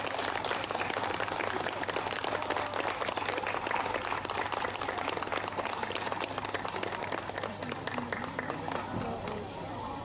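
Audience applauding, a dense patter of many hands clapping that eases a little near the end.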